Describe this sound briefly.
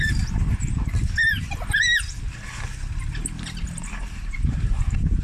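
African wild dog pack crowding and feeding on a carcass.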